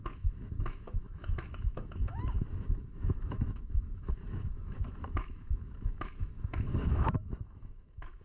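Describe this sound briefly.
Paintball markers firing in scattered sharp pops over a rough rumble of movement and wind on the microphone as a player moves and shoots.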